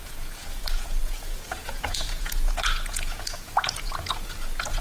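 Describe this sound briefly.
Silicone-coated balloon whisk beating a runny egg-yolk, oil and milk batter in a glass bowl.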